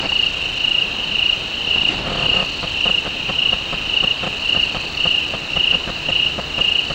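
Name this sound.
cricket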